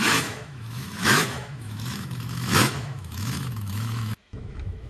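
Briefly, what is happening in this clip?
Pickup truck engine held at high, steady revs while the tyres churn through a mud hole, spraying mud and water.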